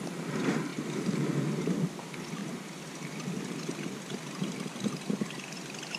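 Light rain falling, heard as a steady hiss, under an uneven low rumble on the microphone.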